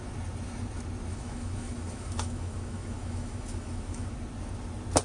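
Steady low hum of a small workshop, with small clicks of wires and parts being handled by hand: a faint one about halfway through and a sharper tap near the end.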